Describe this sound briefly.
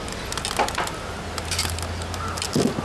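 Steel tire levers clicking, knocking and scraping against the spoked rear wheel rim as the tire bead is pried over it by hand. Sharp metallic knocks come at irregular intervals.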